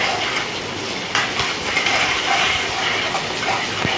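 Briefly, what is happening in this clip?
Chopped onions and green chillies sizzling in hot oil in a metal kadai, while a steel ladle stirs them, scraping and clinking against the pan.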